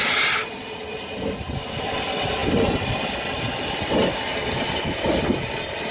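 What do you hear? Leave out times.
Narrow-gauge steam tank locomotive Lyd standing with steam up.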